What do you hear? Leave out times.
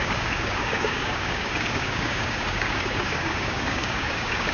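Heavy mountain stream running: a steady, even rush of water that does not change.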